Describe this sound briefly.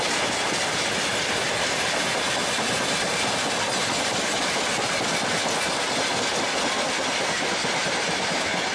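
Long broad-gauge freight train of open wagons rolling past close by, a steady clatter and rumble of wagon wheels on the rails.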